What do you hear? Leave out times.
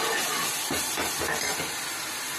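Onion-tomato masala with spices frying in ghee in an aluminium pan, a steady sizzle.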